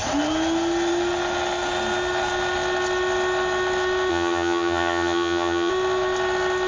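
Electric blade coffee grinder grinding a tablespoon of chia seeds. The motor spins up quickly at the start with a short rise in pitch, then runs at a steady whine.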